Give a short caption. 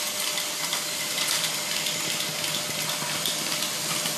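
HO-scale model train running on its track.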